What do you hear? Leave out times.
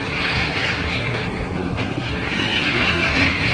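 A large flock of wild parrots calling all at once.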